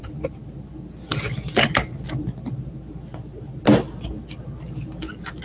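Hard plastic trading-card cases being handled and set on a table: faint rubbing and ticks, a short scrape about one and a half seconds in, and one sharp plastic click about three and a half seconds in.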